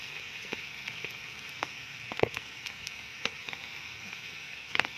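Steady rain falling, with scattered drips and a few sharp clicks, the loudest about two and a half seconds in and again near the end.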